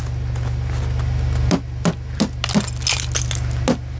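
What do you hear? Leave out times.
A claw hammer knocking ice off the tailgate of a Chevrolet S-10 Blazer: sharp cracking blows in quick runs, about fifteen in all.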